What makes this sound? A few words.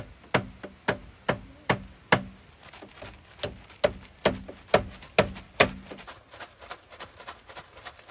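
knocking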